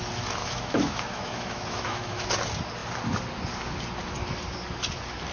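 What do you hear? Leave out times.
Footsteps of someone walking outdoors, as scattered light clicks over a steady mechanical hum.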